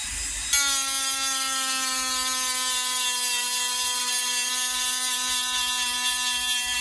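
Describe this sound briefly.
Rotary engraving handpiece spinning a round burr against a titanium knife handle scale, levelling the engraved background.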